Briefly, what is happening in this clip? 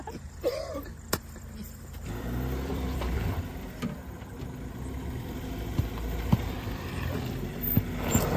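Vehicle engine running at low revs, its pitch rising and falling, while a jeep stuck in mud is towed free. A few sharp knocks sound over it.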